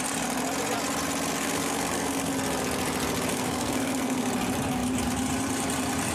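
Supercharged LQ4 V8 engine of a giant mud-bog Jeep idling steadily.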